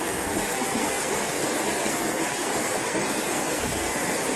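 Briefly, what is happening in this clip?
A small river flowing, a steady, unbroken rush of water.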